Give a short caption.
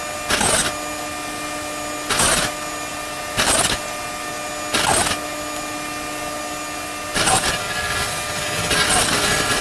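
Table saw running steadily with a hum, its blade cutting thin wooden pieces pushed through on a crosscut sled.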